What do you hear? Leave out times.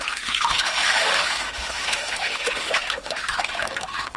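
Sunflower oil pouring from a plastic pouch in a thin stream into a large metal uruli, trickling and splashing on the surface.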